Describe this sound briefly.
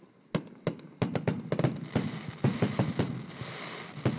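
Aerial firework shells bursting, bang after bang.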